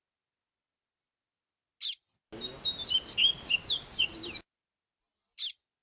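Papa-capim seedeater singing in the fluty 'grego' style: a single short chirp, then a quick run of high whistled notes lasting about two seconds, then another single chirp.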